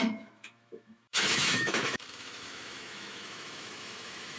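Differential pieces loaded in a hydraulic shop press let go with a loud bang about one and a half seconds in, as the parts burst apart under pressure. A steady hiss follows.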